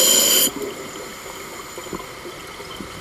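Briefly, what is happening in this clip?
Scuba diver breathing through a regulator underwater.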